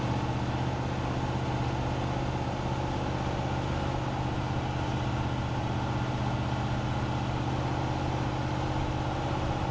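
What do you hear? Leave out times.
A 2005 Ford Explorer's 4.6-litre V8 and drivetrain droning at a steady cruise, heard from beneath the chassis together with tyre and road noise.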